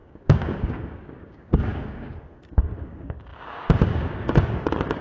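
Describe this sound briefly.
Aerial fireworks show: shells bursting overhead with booms and crackle.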